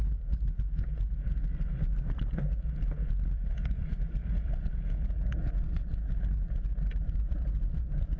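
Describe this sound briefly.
Trek Remedy 8 full-suspension mountain bike ridden fast over a dirt singletrack: a steady low rumble of tyres and wind, with frequent rattles and knocks as the bike goes over rough ground.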